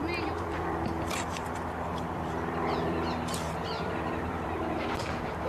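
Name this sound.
baseball bat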